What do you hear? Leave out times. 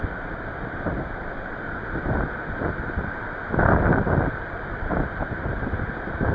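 Mountain canyon waterfall pouring into a plunge pool: a steady rush of white water.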